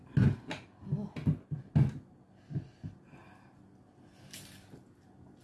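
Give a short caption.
A person gulping water from a large plastic bottle, a quick run of swallows with the water sloshing and clicking in the bottle, while easing the burn of very hot chilies.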